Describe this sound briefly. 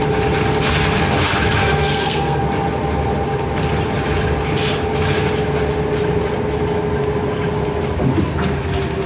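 Cabin sound of a NABI 31 LFW transit bus under way: the drivetrain of its Cummins Westport ISL G natural-gas engine and Allison B300R transmission hums with a steady whine over road rumble, with occasional rattles and knocks from the body and fittings.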